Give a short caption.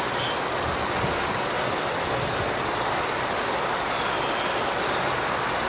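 A cricket chirping in a steady, rapid run of even high pulses that breaks off briefly and resumes. A few faint, short, high bird chirps come now and then.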